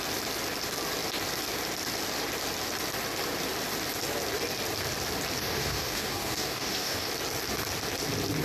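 Steady rushing noise of heavy rain and fast-running floodwater, with brief low rumbles about four and a half seconds in and near the end.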